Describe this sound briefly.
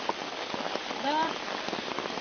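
Steady rain falling on wet mud and standing water, a dense patter of drops, with close drops tapping on an umbrella held overhead.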